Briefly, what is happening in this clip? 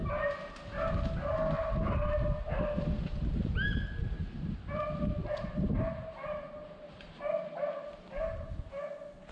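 Beagles baying on a rabbit's trail.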